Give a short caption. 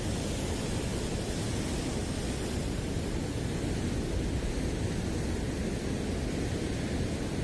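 Continuous noise of heavy sea surf breaking on the rocky shore, steady throughout with no distinct single wave crashes.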